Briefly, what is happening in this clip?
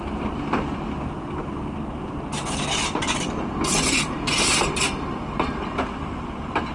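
Passenger train pulling away along the track: wheels clicking over rail joints over the diesel locomotive's low engine drone, fading slowly as it recedes.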